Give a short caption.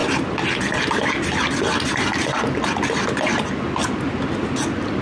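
A metal spoon stirring a thick curd-and-semolina batter with grated vegetables in a steel bowl, with quick, irregular clinks and scrapes against the bowl's sides.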